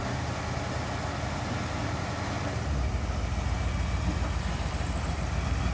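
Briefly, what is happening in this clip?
Fuel-injected 500 cubic-inch V8 of a 1976 Cadillac Mirage starting: after a click.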